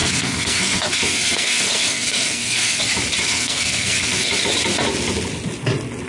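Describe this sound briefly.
Rice and bean sprouts sizzling in a hand-hammered wok while a metal spatula scrapes and tosses them against the pan in quick, uneven strokes.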